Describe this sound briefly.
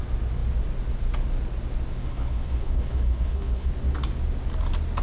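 Computer keyboard keystrokes and mouse clicks while AutoCAD commands are entered.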